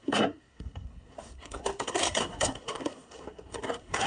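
Flat-blade screwdriver working metal against metal inside a forklift wheel hub: an irregular run of sharp clicks and scrapes, densest in the middle, with a strong scrape near the start and another near the end.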